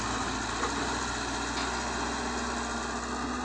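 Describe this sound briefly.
Caterpillar 312 hydraulic excavator's diesel engine running steadily under digging load, with a high hydraulic whine that comes and goes as the boom and bucket work.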